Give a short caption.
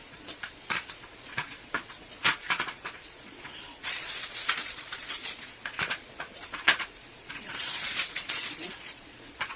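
Plastic casters being pushed and clicked into a gaming chair's five-star base: a scatter of sharp clicks and knocks as the parts are handled, with two longer bursts of rustling in between.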